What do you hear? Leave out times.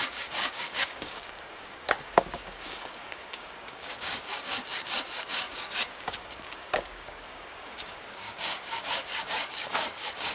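Folding pruning saw cutting dead branches by hand.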